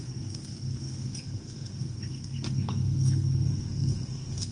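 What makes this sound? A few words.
chicken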